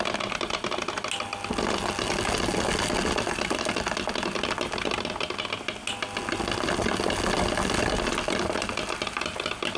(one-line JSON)
{"title": "Sasino, summerhouse at Malinowa Road, kitchen - eggs", "date": "2016-05-26 10:41:00", "description": "cooking eggs on an inductive stove (sony d50)", "latitude": "54.76", "longitude": "17.74", "altitude": "23", "timezone": "Europe/Warsaw"}